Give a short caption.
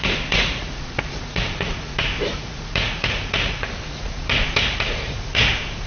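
Chalk writing on a blackboard: a long, irregular run of sharp taps and short scratchy strokes as letters and symbols of a chemical formula are chalked.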